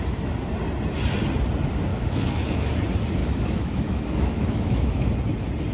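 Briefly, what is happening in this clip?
Autorack freight cars rolling past on the rails: a steady low rumble of steel wheels on track.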